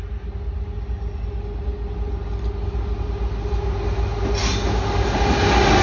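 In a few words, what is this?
freight train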